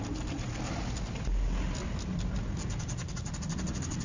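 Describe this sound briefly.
Socket ratchet clicking as it undoes the 17 mm steering-rack mounting bolts. A few scattered clicks come first.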